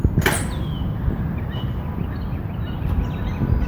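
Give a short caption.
Low rumble of wind and handling noise on a handheld phone microphone.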